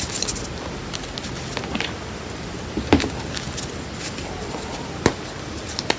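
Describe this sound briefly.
Hands squeezing and crushing reformed gym chalk and loose chalk powder mixed with cornstarch: a steady crackling crunch.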